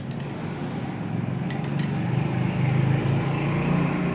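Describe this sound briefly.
Metal spoon clinking lightly against a glass dessert bowl: a quick run of three light ringing clinks.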